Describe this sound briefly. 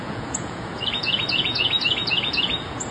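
A songbird singing a trill.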